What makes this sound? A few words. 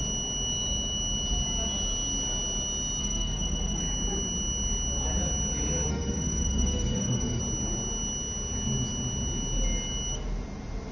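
buzzer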